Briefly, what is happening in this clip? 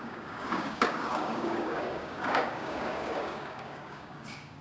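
Skateboard wheels rolling on the concrete walls and floor of an empty swimming pool, broken by several sharp clacks of the board.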